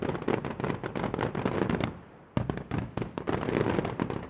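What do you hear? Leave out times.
Aerial fireworks shells bursting in rapid, dense volleys of bangs.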